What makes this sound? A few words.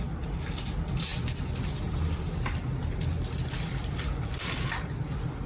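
plastic bag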